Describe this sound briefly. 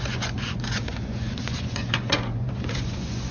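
Scissors snipping through a sheet of white book-cover material cut from a roll.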